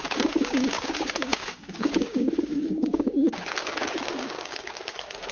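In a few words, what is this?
pigeon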